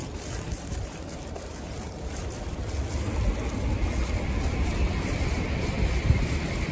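Wind buffeting the microphone outdoors: an uneven low rumble over a steady hiss, getting stronger about halfway through.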